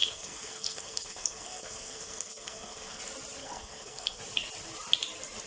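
Samosas deep-frying in hot oil: a faint steady sizzle with scattered small pops and crackles.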